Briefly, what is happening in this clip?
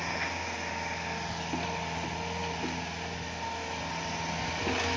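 Hitachi Zaxis 48U mini excavator working, its Yanmar 4TNV88 four-cylinder diesel running steadily under hydraulic load as the arm and bucket dig. A higher whine swells and eases in long stretches as the load changes, with a few sharp knocks now and then.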